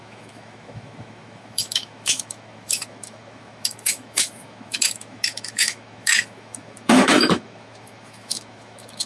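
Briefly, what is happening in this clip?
Metal hand tools and small metal parts clinking and clattering as they are handled and set down.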